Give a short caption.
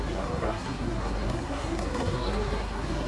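Hoofbeats of a horse-drawn carriage team trotting on arena sand, with the murmur of voices from the stands behind.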